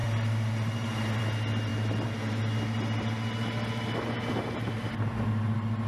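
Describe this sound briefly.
Bradley fighting vehicle's diesel engine running with a steady low note.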